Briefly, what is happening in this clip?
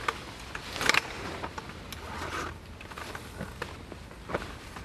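A tent stake being hammered into the ground.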